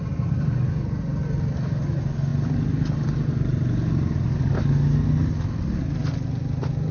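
Tractor engine running steadily with a low, rough hum that swells slightly about four and a half seconds in. A few faint clicks are heard over it.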